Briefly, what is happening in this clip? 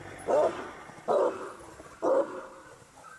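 A large black dog barking.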